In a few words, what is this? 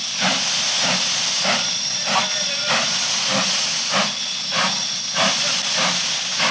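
steam train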